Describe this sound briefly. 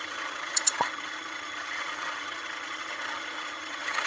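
Power drill running steadily as a stepped drill bit cuts down through a vinyl LP record to an 8 mm hole in one pass, with three sharp clicks from the cut.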